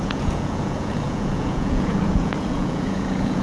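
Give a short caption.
Steady hum of distant city road traffic.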